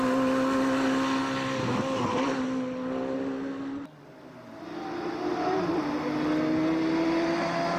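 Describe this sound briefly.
A Radical SR3 sports-racing car's high-revving engine holds a steady pitch under load as it climbs.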